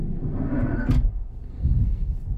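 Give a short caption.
Nissan NV350 van's diesel engine running steadily at idle, heard from inside the cabin through its open-pipe exhaust.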